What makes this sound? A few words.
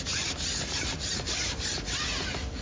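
fishing pole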